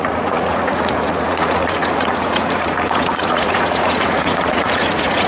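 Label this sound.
frying oil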